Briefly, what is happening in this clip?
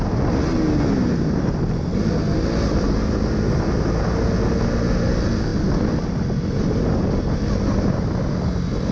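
KTM RC sport bike's single-cylinder engine running under way, its pitch rising and falling with throttle changes, over rushing wind.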